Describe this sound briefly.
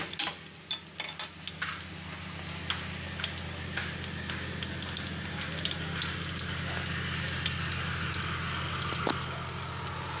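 Minced-shrimp patties frying in hot fat in a pan on low heat: a steady sizzle with fine crackling, over a steady low hum.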